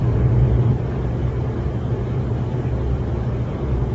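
A pause in speech holding only room noise: a steady low hum with faint hiss.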